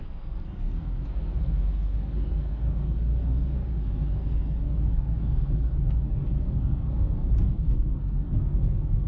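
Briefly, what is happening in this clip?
Car road noise picked up by a dashcam in a moving car: a steady low rumble of engine and tyres.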